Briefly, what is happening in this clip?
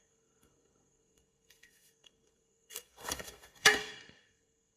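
Knocks and scrapes of a wooden-stocked tri-square and a piece of timber being handled, turned and set down on a workbench, in two bursts.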